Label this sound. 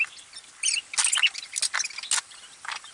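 dishes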